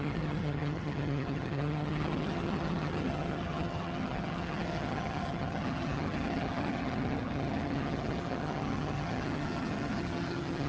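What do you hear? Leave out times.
Snowmobile engine running along a trail.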